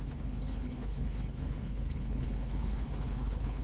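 Car running and moving slowly, heard from inside the cabin: a steady low rumble of engine and road noise.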